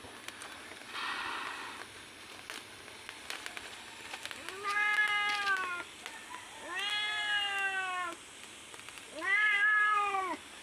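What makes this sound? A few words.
cat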